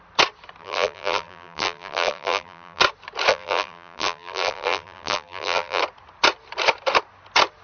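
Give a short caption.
Nerf Recon CS-6 blaster being worked.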